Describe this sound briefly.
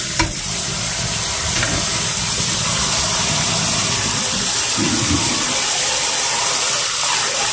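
Kitchen tap running hard into a stainless steel sink while cooked noodles are rinsed in a pot and colander.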